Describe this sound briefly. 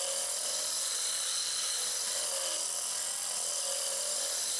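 Draper variable-speed mini wood lathe running, with sandpaper held by hand against the spinning wood cylinder: a steady sanding hiss over the lathe motor's whine.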